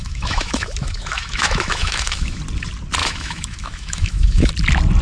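Hands groping and sloshing through shallow muddy water and mud, with irregular splashes and wet squelches.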